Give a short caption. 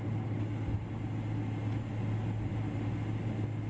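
Boeing 777-200LR's GE90 turbofan running steadily at low power, heard through the cabin: an even drone with a strong low hum and no spool-up.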